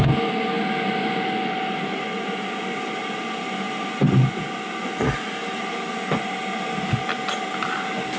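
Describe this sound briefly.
Shadow 5.5S resin 3D printer running with a steady whine as it raises its build plate and the finished prints out of the resin vat, with a few short knocks along the way.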